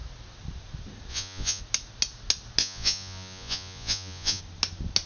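A hammer driving a tent stake into the ground. It starts about one and a half seconds in with a run of about thirteen sharp strikes at roughly three a second, with a brief pause near the middle.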